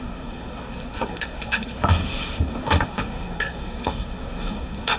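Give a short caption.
Scattered clicks, knocks and clatter of plastic plumbing parts and hose being handled.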